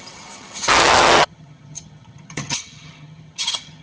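A single gunshot at an indoor shooting range, about a second in, so loud that it overloads the recording. A few much fainter sharp clicks and knocks follow.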